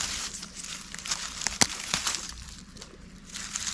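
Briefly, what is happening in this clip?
Dry grass and dead leaves rustling and crackling as a hand works through a clump of wild greens and pulls at them.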